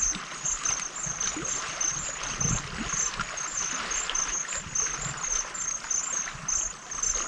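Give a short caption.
Small waves lapping gently on a rocky lake shore.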